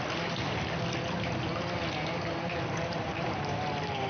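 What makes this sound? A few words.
water splashing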